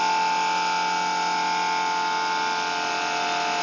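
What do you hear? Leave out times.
Mobile feed mill truck running steadily as it sucks up corn through its vacuum hose, a constant mechanical roar with a steady high whine over it.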